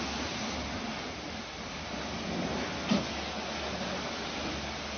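High-pressure washer lances spraying water onto a car's bodywork: a loud, steady hiss over a low hum, with a short knock about three seconds in.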